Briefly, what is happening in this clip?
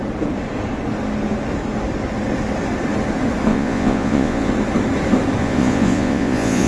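EF65 electric locomotive passing.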